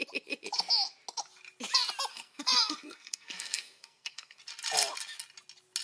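Baby laughing while being tickled on the belly: a quick run of short laugh pulses at first, then high squealing laughs and one more burst near the end.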